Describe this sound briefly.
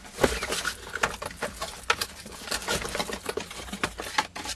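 Cardboard box being opened by hand: the packing tape slit and the flaps pulled back, giving irregular scratching and rustling of cardboard with a few knocks.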